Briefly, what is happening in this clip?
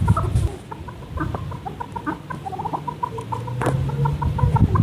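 Caged chukar partridges calling.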